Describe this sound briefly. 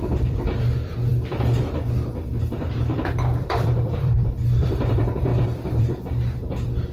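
Rustling and handling noise from a phone being moved about by hand, over a low steady hum.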